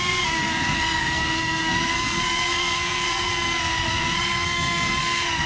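FPV quadcopter's brushless motors and propellers running at a steady cruise, a high whine that wavers a little in pitch, over rushing prop wash and wind noise.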